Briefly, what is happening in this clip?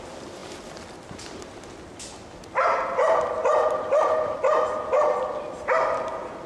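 Moose-hunting dog baying at a moose cow and calf it is holding at bay.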